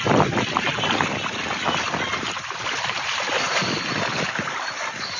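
Water sloshing and splashing around chest waders as a person wades through shallow water, in an irregular run of splashes.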